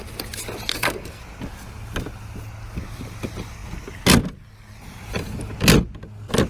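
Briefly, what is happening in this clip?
Sharp knocks, clacks and rattles of a folded kayak seat's frame being handled and lifted against the plastic hull.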